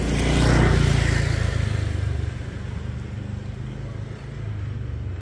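A motor vehicle passes close by, loudest about half a second in and then fading, over a low engine hum.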